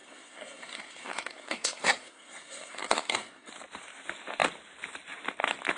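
A yellow padded paper mailer crinkling and crackling as it is handled and torn open by hand, in irregular sharp crackles.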